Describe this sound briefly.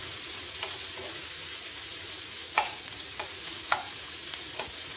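Onion and bell pepper sizzling in a nonstick wok while a wooden spatula stirs them, with a steady hiss of frying and scattered scrapes and taps of the spatula against the pan.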